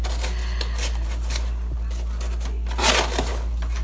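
Scissors cutting into a cardboard box: scattered small snips and scrapes, with a denser crunching cut about three seconds in, over a steady low hum.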